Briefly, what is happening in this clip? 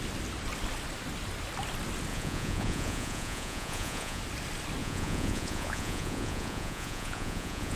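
Steady rushing water noise with a deep rumble underneath and a few faint ticks scattered through it.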